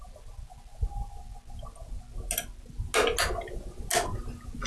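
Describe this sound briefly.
Plastic thread feed roller covers on a Melco EMT16X embroidery machine clicking as they are rocked and snapped into place. A few faint, sharp clicks spread through, some coming in quick pairs.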